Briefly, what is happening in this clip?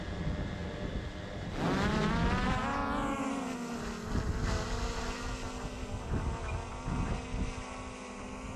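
A quadcopter camera drone's propellers spinning with a steady multi-tone whine.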